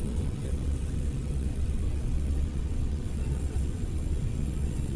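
Steady low rumble of a jet airliner's engines and airflow, heard from inside the passenger cabin over the wing as the aircraft descends on approach to land.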